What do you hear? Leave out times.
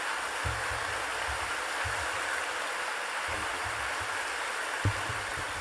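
Large hall audience applauding steadily.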